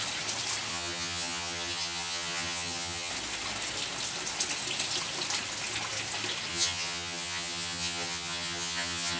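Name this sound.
rain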